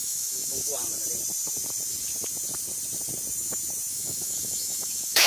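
A single handgun shot about five seconds in, the last round of her string: one sharp, loud report with a brief echo after it.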